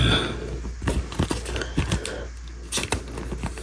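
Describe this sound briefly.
A trading card handled and slid into a clear plastic holder: scattered small clicks and short scraping, rustling sounds of card against plastic.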